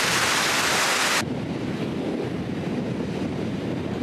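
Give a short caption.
Ocean surf breaking on a beach, a steady rushing hiss.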